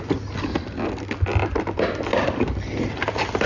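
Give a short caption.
Cardboard box and plastic card tray being pried open and handled: scattered clicks, crinkles and rustles.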